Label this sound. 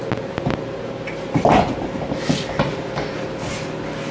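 goat hooves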